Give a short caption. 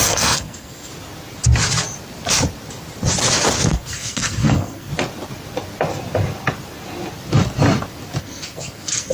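Handling noise: irregular clicks, taps and short rustles of small objects being moved about, a few of them sharper and louder than the rest.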